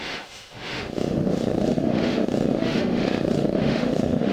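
Petz virtual cat purring through the computer's sound: a steady low purr sets in about a second in, over rhythmic breathy pulses about two or three a second.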